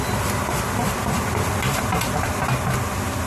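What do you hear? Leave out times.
A metal spoon stirs and scrapes a frying mixture of onions, garlic, chili and spices around a stainless steel pan. The food sizzles steadily, and the spoon makes scattered sharp clicks against the pan.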